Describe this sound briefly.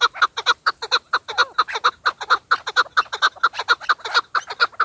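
Chukar partridges calling.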